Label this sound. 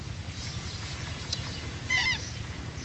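monkey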